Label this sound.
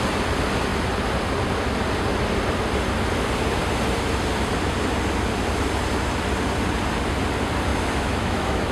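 wind and water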